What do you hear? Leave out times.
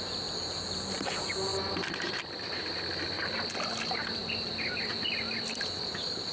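Insects trilling steadily at a high pitch beside the water.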